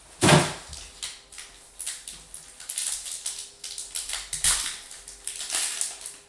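Foil trading-card pack wrapper crinkling and being torn open by hand, in scattered crackles, with one louder rustle about half a second in.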